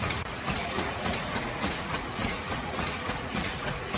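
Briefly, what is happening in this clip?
DXD120 high-speed tea bag packing machine running, its mechanism clacking in a fast, regular rhythm over a steady low hum as it feeds, forms and cuts double rows of inner bags.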